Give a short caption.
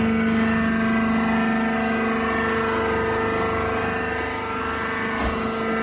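Rice husk press baler running with a steady machine hum, its pitch unchanging.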